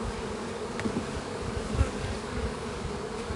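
Honey bees buzzing in a steady hum over an open hive. A few faint knocks come from the hive tool and wooden frames as a frame is pried loose and lifted out.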